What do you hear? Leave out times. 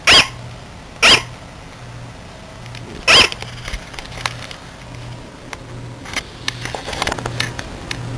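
Sugar glider barking: five short, sharp yaps.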